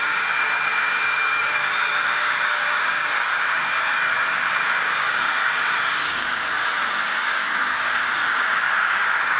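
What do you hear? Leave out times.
Routech Oikos CNC machining centre running: a steady whirring hiss of its motors as the saw head repositions.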